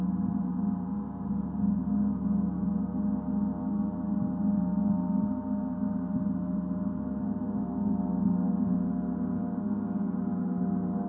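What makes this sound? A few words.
gong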